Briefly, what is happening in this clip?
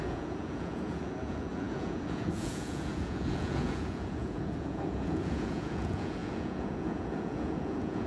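New York City subway train on the B line pulling out of the station and picking up speed, heard from inside the car. The traction motors whine up in pitch and the wheel-and-track rumble grows steadily louder.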